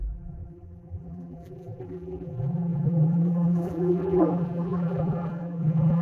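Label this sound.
vehicle engine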